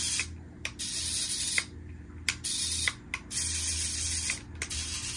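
Tiny electric drive motors of a 1/64-scale toy RC excavator whirring with its tracks spinning freely in the hand, starting and stopping about five times as the remote's drive buttons are pressed and released.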